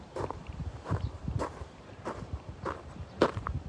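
Footsteps on sandy ground at a walking pace, a step roughly every half-second or so.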